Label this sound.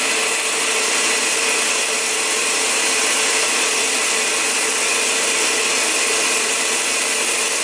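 pressure washer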